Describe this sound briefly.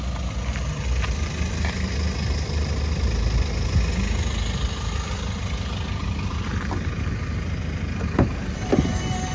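BMW 320d Touring's 2.0-litre four-cylinder diesel idling steadily, a low even rumble.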